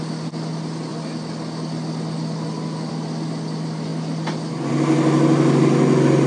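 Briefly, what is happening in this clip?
ScotRail Class 170 Turbostar diesel multiple unit's engines idling at the platform.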